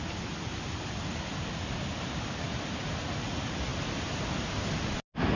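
Waterfall water rushing and cascading over rocks, a steady even hiss of falling water. It cuts out for a moment near the end and comes back a little louder.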